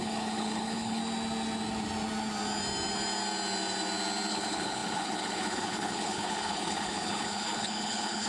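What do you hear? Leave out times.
TBS Discovery quadcopter's electric motors and propellers whining steadily, the pitch shifting slightly up and down a few times as the throttle changes in flight.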